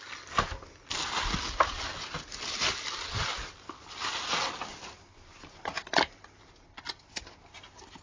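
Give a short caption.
Plastic packaging bag rustling and crinkling as a cordless wet-dry floor cleaner is unwrapped.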